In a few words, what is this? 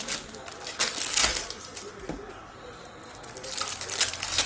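card pack wrapper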